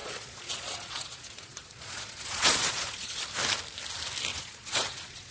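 Dry bamboo leaf litter crunching and rustling underfoot, in irregular crackles that are loudest a little under halfway through.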